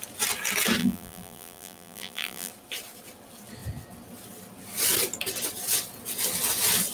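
Bubble wrap being handled and folded around a mask by hand: faint, scattered plastic rustling and crackling, with a sharper crackle about a second in and steadier rustling in the second half.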